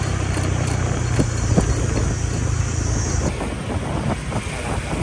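Motorbike engine running steadily at low revs, with two sharp knocks about one and a half seconds in.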